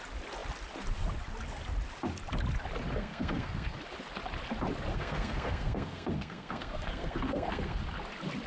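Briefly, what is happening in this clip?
Canoe being paddled through choppy water: water splashing and slapping against the hull under paddle strokes, with heavy wind buffeting the microphone in irregular gusts.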